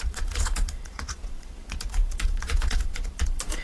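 Typing on a computer keyboard: irregular key clicks in quick runs, over a low steady hum.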